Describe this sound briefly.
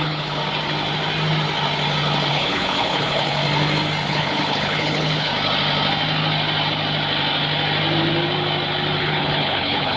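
Kubota tractor's diesel engine running steadily under load, pulling a fully loaded soil trolley.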